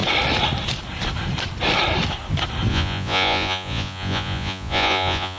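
A runner breathing hard, a loud breath about every one and a half seconds, over the quick regular thud of running footfalls.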